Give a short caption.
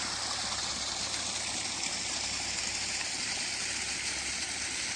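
Small waterfall splashing and trickling steadily over rocks, growing gradually fainter.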